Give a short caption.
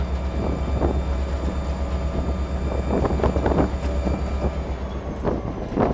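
Inside the cab of an EMD SD40-2 diesel locomotive under way.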